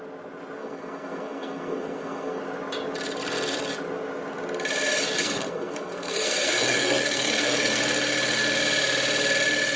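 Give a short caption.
Wood lathe spinning a wooden urn while a hand-held turning tool scrapes the painted foot back to bare wood: a rasping cut with a steady high whine under it, in long passes broken by short pauses.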